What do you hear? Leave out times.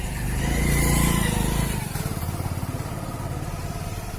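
A motor vehicle engine passing by.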